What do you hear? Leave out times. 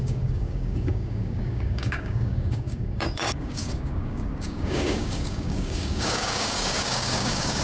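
Household cleaning and handling sounds.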